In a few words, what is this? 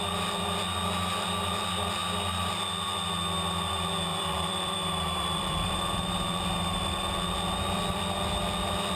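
drone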